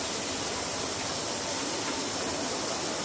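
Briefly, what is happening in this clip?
Compressed air hissing steadily and loudly at a robot-held Nakanishi E4000 motor spindle while it deburrs a drilled cross hole.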